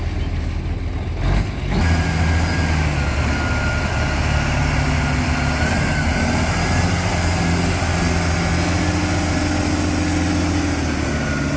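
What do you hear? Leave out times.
Engine of a tube-framed trial truck working under load, its revs rising and falling over and over as it crawls through mud and climbs a bank.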